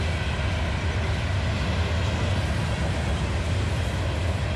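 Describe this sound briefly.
Freight train of loaded gravel hopper cars rolling fast past the crossing: a steady, loud rush of wheel-on-rail noise over a low rumble.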